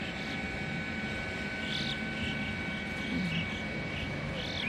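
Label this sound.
bird flock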